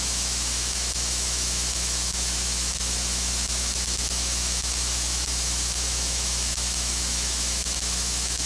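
Steady low hum and hiss with irregular sharp clicks, one or two a second: recording noise, with no sound from the game itself.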